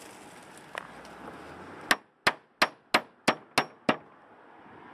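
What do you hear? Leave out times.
A hammer driving a nail into a wooden fence rail: a few light taps.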